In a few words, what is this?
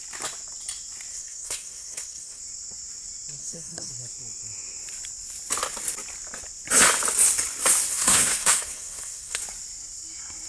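falling palm fronds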